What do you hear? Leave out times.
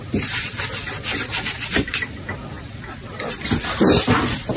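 Scissors cutting through oil-soaked cloth wrapping on a wooden gun stock, and the cloth being pulled away: faint, irregular rustles and snips with a few sharper clicks.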